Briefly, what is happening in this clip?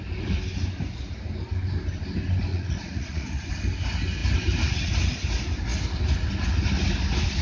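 Loaded coal hopper cars of a long freight train rolling past close by.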